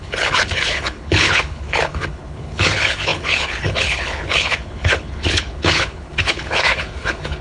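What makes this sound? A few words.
hand mixing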